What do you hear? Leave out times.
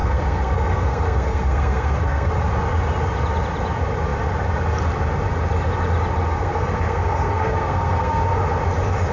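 Distant diesel-hauled freight train crossing a viaduct: a steady low rumble with an even engine drone that holds throughout.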